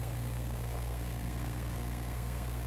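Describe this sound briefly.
Cessna 172's engine and propeller droning steadily, heard from inside the cabin during the landing approach.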